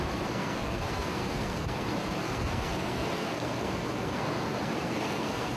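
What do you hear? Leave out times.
Loud, steady rush of turbulent floodwater churning through Barkley Dam's spillway and tailwater at high flood release.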